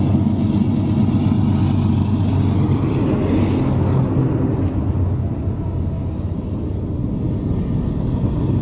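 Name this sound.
train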